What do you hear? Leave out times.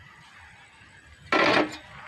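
Knocks, taps and clatter as a portable butane gas stove and its hard carrying case are handled.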